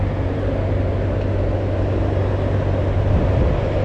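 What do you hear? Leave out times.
Ferrari California's 4.3-litre V8 engine running steadily at town-driving speed, with tyre and road noise.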